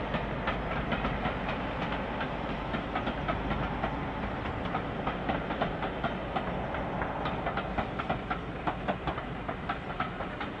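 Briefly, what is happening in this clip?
Class 47 diesel-electric locomotive's Sulzer twelve-cylinder engine running steadily as it hauls a passenger train past. The wheels click over rail joints.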